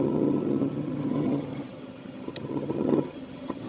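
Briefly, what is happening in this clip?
Small clicks and clacks of an old folding camera being handled and cleaned.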